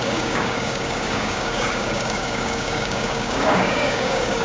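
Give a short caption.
Butter bubbling in a saucepan and onions simmering in a pot on a gas stove, a steady sizzle under a steady hum.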